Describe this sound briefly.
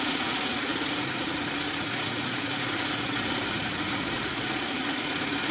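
Electric drill boring holes in a thick steel plate, its motor running steadily under load.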